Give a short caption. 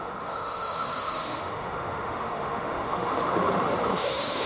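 Freight train of tank wagons passing close on the near track.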